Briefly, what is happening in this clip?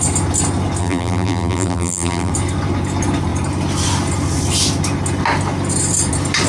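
Metal kitchen utensils and cookware clinking and clattering now and then over a steady low hum.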